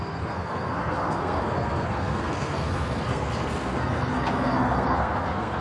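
A steady rushing noise with no clear tones, swelling a little about four and a half seconds in.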